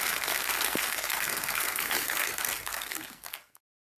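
Audience applauding, fading away and cutting off to silence about three and a half seconds in.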